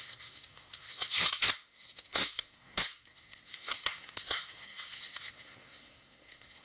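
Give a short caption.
Close-up handling of a plastic Pez candy dispenser.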